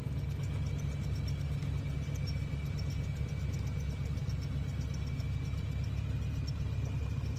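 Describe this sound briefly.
Tracked armoured vehicles (Warrior infantry fighting vehicles and a CRARRV) driving in column: a deep, loud engine-and-track rumble.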